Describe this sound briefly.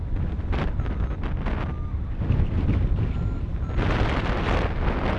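Wind rushing over the microphone of a hang glider in flight, swelling in gusts several times, with a variometer sounding short repeated beeps whose pitch drifts up and down, the climb tone that signals rising air.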